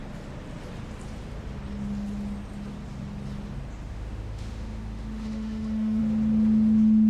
sonic sofa feedback, Muggenhof/Nürnberg
feedback sounds from the electrified sonic sofa installation
Nuremberg, Germany, 12 April 2011, 21:10